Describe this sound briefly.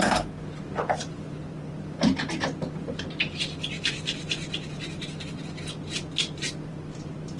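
Small clicks, taps and scrapes of a Logitech G703 mouse's plastic shell and parts being handled and reassembled with a small screwdriver.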